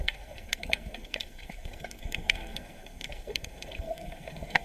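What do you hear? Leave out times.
Underwater sound picked up by a submerged camera: a dull, steady water wash scattered with frequent short clicks and crackles.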